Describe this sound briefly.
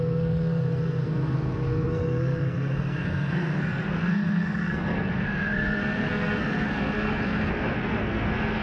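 Snowmobile engine running at speed along a trail, heard from the rider's seat over a steady rush of wind and track noise.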